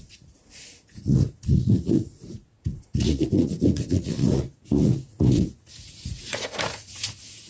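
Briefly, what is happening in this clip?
A sheet of paper being folded by hand and its crease rubbed flat against a tabletop.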